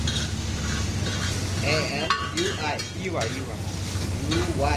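Noodles sizzling on a flat griddle while a metal spatula stirs and scrapes them, with scattered clicks of the spatula against the griddle.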